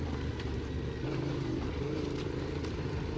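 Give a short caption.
Yamaha Ténéré 700's parallel-twin engine running on the move.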